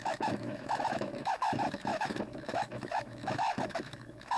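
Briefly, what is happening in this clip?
A rock being rubbed by hand during polishing, giving quick, irregular squeaky scraping strokes.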